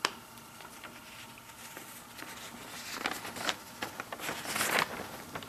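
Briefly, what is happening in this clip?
Sheet of Xuan rice paper being handled, making soft rustles in several short bursts.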